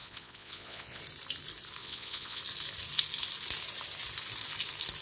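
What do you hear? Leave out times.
Hot oil sizzling and crackling in the cavities of a cast-iron appam pan as peanut-and-potato balls are set into it.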